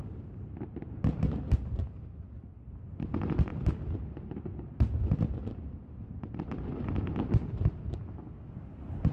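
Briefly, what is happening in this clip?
Aerial fireworks bursting overhead.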